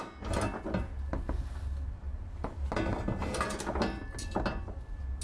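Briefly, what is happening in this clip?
Click-type torque wrench being worked on a trailer-hitch nut: bursts of sharp metallic ratchet clicks as the handle is swung back and pulled again, with the nut still short of its 70 ft-lb setting. A steady low hum runs underneath.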